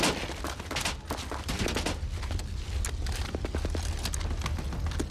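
Dense small-arms gunfire in a firefight: many rapid overlapping shots throughout, over a steady low rumble.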